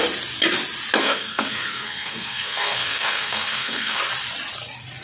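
Chopped green chillies, shallots, garlic and green tomatoes sizzling in oil in a nonstick wok while a metal spatula stirs them. Three sharp taps of the spatula against the pan in the first two seconds; the sizzle eases near the end.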